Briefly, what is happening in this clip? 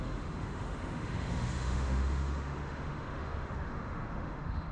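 City street traffic: car engines and tyres passing on a narrow street over a steady low rumble.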